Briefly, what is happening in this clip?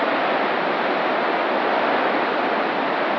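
Ocean surf washing against a rocky shore: a steady, even wash with no separate breaking waves standing out.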